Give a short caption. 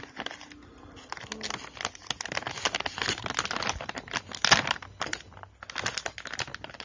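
Packaging of compressed towels crinkling and tearing as it is handled and opened.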